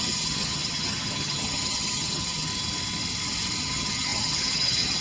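Feed extrusion plant machinery running steadily: a constant mechanical hum and hiss with a thin steady whine above it.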